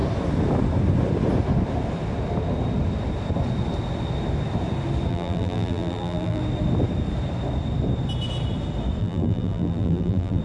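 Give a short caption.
BTS Skytrain Siemens EMU-A electric train running in along the elevated track and into the station.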